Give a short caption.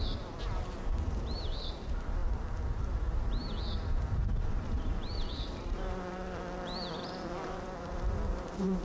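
Honey bees buzzing close to the hive entrance: many overlapping wing buzzes that rise and fall in pitch as bees fly past.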